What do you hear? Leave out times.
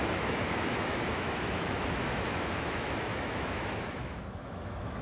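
Motor traffic passing on a road: a steady rush.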